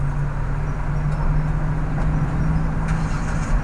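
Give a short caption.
Steady low engine rumble heard from inside a car's cabin.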